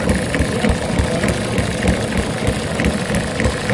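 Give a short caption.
Small model engine running.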